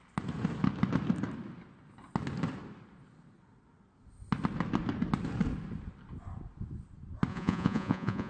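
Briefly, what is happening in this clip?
Aerial fireworks shells bursting, in four loud volleys of bangs and crackling.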